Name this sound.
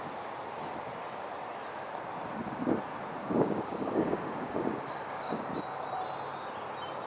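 wind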